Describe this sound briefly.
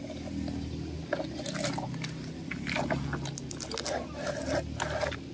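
Plastic toy tanker truck pulled over dry dirt and dead leaves: irregular crunching and crackling from its wheels and the debris, over a low rumble.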